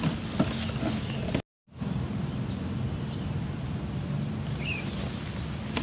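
Insects trilling in one steady, high-pitched note over a low background rumble, with a few small clicks near the start. The sound cuts out completely for a moment about two seconds in.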